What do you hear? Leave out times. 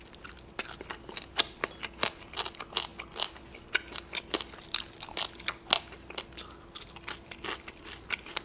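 Crispy fried chicken being bitten, chewed and pulled apart close to the microphone.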